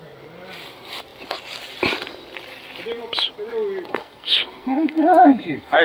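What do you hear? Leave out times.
Mostly quiet, with faint distant voices of people talking and a few soft clicks.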